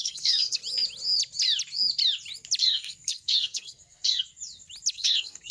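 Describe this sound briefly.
Bar-winged prinia (ciblek) calling in a fast, unbroken chatter.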